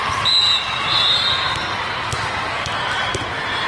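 Busy indoor volleyball hall: a steady din of crowd chatter, with a few sharp thuds of balls bouncing on the hard court floor in the second half and two short high-pitched squeaks near the start.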